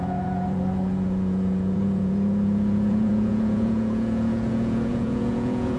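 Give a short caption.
Ford Sierra XR4x4 V6 engine heard from inside the cabin on track.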